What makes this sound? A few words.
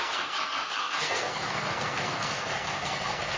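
motorcycle engine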